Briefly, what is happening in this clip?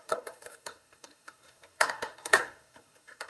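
Irregular small clicks and knocks of a screwdriver and hands working the plastic terminal block of a single-phase energy meter as the input neutral wire is screwed in.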